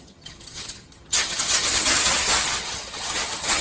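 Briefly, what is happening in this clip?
Brown packing paper crinkling and rustling in irregular bursts as two cats wrestle and scramble in it.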